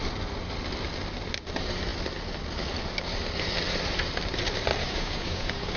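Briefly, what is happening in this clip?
Sliced beef chuck sizzling steadily with small crackles as it cooks over charcoal on a barbecue grill.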